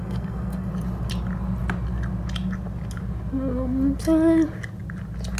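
Scissors snipping, heard as scattered small clicks over a steady low hum. A person gives a short hummed "mm-hm" about three and a half seconds in.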